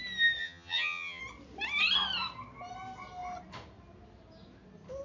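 Small puppy whining and crying in a series of high-pitched cries, the loudest about one and a half seconds in, then fading to softer, lower whimpers, as a vet injects anaesthetic through a catheter in her foreleg.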